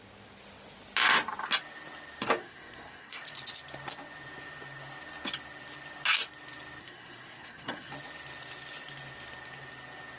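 Steel parts of an old hand vise clinking and knocking as they are handled: the threaded bolt is picked up and fitted through the vise's legs. The sharp metal clinks come one at a time, the loudest about half a second in and about five and a half seconds in, with a quick run of small ticks around four seconds.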